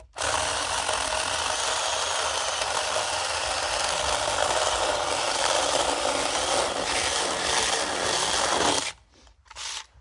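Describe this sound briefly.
Zeeksaw electric chainsaw cutting through firewood in two long cuts.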